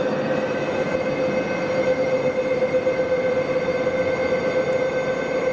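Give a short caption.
Electric commuter train pulling out of the platform: a steady multi-tone whine over rolling wheel noise.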